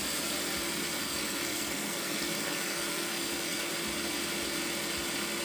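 Electric mixer grinder (mixie) running at full speed, grinding soaked black gram (urad dal) with a little water into a fine batter, with a steady motor hum under the noise. It is switched off shortly before the end and the sound cuts out suddenly.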